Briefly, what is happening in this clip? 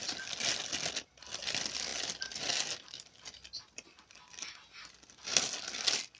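Clear plastic packaging bag crinkling and rustling as hands unwrap the accessory cables, in irregular bursts with short pauses.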